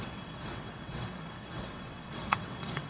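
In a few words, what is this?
cricket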